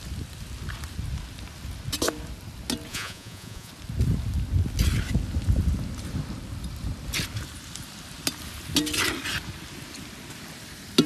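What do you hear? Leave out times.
Perforated steel skimmer scraping and clacking against an iron wok as shredded cabbage, carrot and egg are stir-fried, over a faint sizzle.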